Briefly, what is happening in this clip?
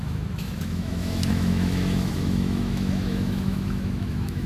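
A motor vehicle's engine running with a steady low hum.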